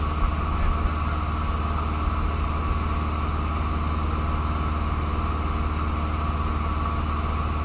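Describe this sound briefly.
Cessna 150's Continental O-200 four-cylinder engine and propeller running steadily in flight, heard from inside the cockpit: a constant drone with a steady high tone above it.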